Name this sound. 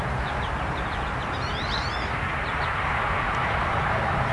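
birds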